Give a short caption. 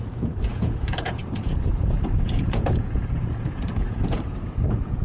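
Wind buffeting the microphone in a low, uneven rumble, with scattered sharp knocks and clatters on the boat as a snagged paddlefish is lifted aboard.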